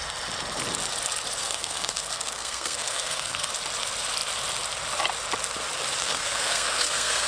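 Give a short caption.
Chillies and garlic frying in hot oil in a wok.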